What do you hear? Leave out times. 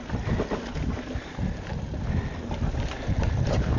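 Wind buffeting the microphone of a mountain biker's POV camera while riding, mixed with the rumble of tyres on the dirt trail and the bike's frequent clicks and rattles.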